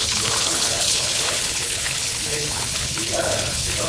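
Swordfish fillets searing in a hot cast iron skillet, a steady sizzle of frying.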